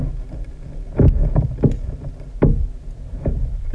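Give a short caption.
Underwater sound heard through a GoPro Hero3's waterproof housing.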